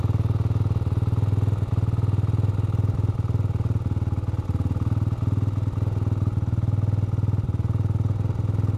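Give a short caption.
Honda XR400R's single-cylinder four-stroke engine idling steadily.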